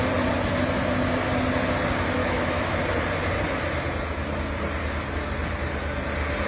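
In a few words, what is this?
bulldozer engine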